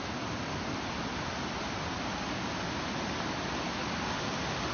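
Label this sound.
waterfall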